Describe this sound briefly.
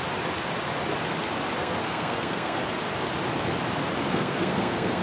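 Steady rain falling, an even hiss of many drops.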